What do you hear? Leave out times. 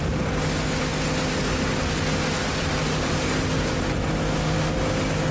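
A boat's engine running at a steady pitch as the boat travels across choppy sea, with water rushing past the hull and wind on the microphone.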